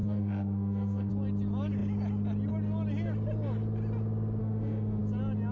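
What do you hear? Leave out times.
Nissan 350Z's 3.5-litre V6 heard from inside the cabin while driving. The engine note wavers through a few shifts.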